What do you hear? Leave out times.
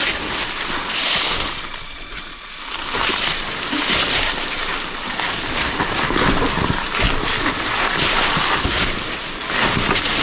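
Water splashing and sloshing as an enduro dirt bike is ridden through a wet crossing, in irregular surges of spray.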